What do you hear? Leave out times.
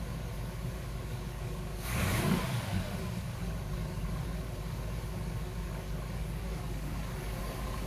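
A 305 V8 marine inboard engine running steadily on a test run.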